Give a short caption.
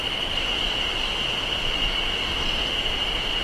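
A chorus of insects in the forest keeping up a steady high-pitched drone.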